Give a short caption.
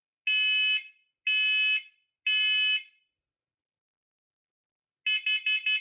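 First Alert SC7010B smoke and carbon monoxide alarm sounding its test, set off by holding the test button: two rounds of three loud beeps, the smoke alarm pattern.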